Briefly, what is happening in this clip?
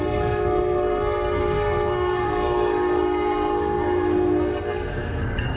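Amtrak Midwest Siemens Charger diesel locomotive blowing its chime horn for a road grade crossing as it passes close by, over the rumble of the train.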